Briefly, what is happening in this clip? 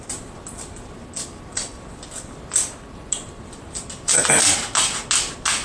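King crab leg shell being snipped with kitchen shears and cracked by hand.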